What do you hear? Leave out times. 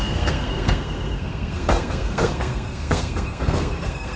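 R160A subway train pulling into an elevated station.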